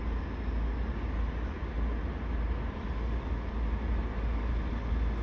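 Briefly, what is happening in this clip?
Low, steady rumble of heavy diesel engines at a ferry port.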